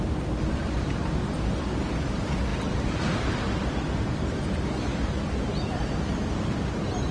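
Ferry wharf ambience: a steady low engine rumble with wind on the microphone, and a short hiss about two and a half seconds in.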